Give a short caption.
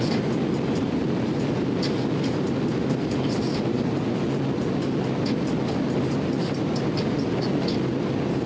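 Two-stroke Evinrude outboard running steadily at speed, mixed with the rush of water along the hull and wind.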